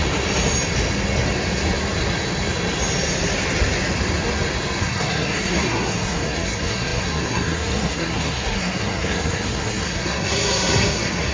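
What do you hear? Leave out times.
Freight train of tank cars rolling past, a steady rumble of wheels on rail.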